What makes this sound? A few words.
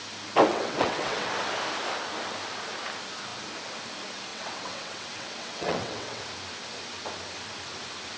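splash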